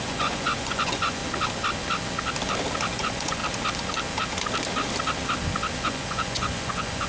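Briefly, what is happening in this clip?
Red-legged partridge calling.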